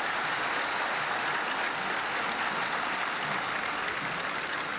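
A large crowd applauding steadily, a dense even clatter of many hands clapping.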